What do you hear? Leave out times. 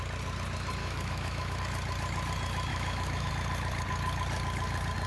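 Cessna 150's four-cylinder Continental O-200 engine and propeller running steadily at idle while taxiing: a low drone with a thin steady whine above it.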